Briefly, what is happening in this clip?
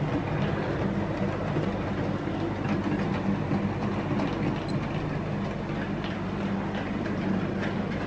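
OO gauge model train running on the track.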